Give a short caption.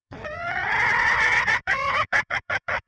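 Recorded call of a female red junglefowl, used as a lure to draw males: a drawn-out squawk rising in pitch.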